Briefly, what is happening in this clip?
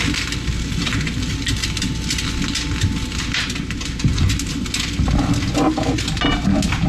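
Chicken drumsticks lifted by hand out of a bowl of liquid marinade and laid on a plate: irregular wet splats, drips and small taps.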